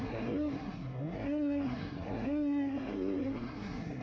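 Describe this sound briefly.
Onboard two-stroke snocross race sled engine revving hard and dropping back over and over as it rides the race track.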